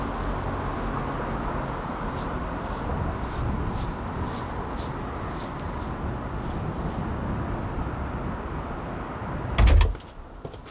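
Steady hum of road traffic with footsteps on pavement, about two a second. A single loud thump about ten seconds in is the loudest sound.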